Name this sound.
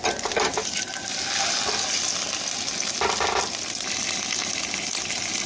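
frying pan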